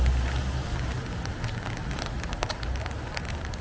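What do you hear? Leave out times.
Outdoor street ambience from a walking handheld camera: a steady low rumble of wind on the microphone, with scattered light ticks.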